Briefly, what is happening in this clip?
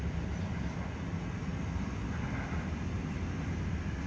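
Container freight train's wagons rolling past: a steady rumble of steel wheels on the rails.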